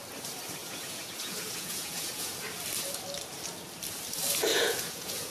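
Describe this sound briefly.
Rustling and crackling in dry leaf litter, with many small scattered clicks.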